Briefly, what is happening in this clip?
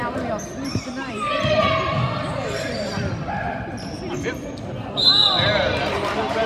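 Basketball game on a hardwood gym floor: the ball bouncing as it is dribbled, sneakers squeaking in short scattered chirps, over spectators' voices and shouts that echo in the gym.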